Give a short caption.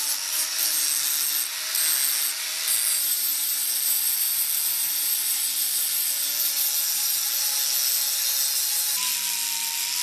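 Angle grinder cutting a steel concrete stake clamped in a vise.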